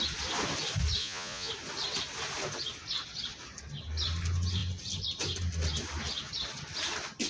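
Small birds chirping rapidly and repeatedly in the background, several short high chirps a second throughout, with a few low rumbles and some rustles and knocks from the pop-up screen tent being pulled open, thickest near the end.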